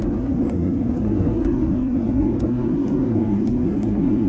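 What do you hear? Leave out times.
Bass boat's outboard motor running steadily at cruising speed while the boat is underway.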